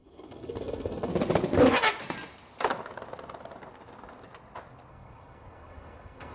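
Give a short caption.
Skateboard wheels rolling on rough pavement, building up loud.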